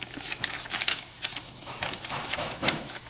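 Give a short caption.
Paper pages of a thin picture book being handled: a scatter of light clicks and rustles.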